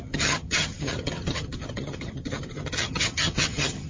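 Palette knife scraping paint across a canvas in quick repeated strokes, several a second.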